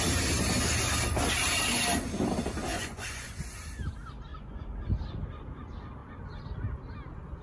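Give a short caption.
Class 68 diesel-electric locomotive with its Caterpillar V16 engine drawing near and passing at speed, a low engine throb growing to its loudest as the locomotive goes by. Wheels squeal high and steady on the curve.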